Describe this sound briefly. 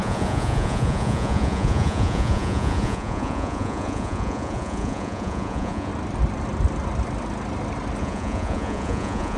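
A parked ice cream van idling with a steady low hum.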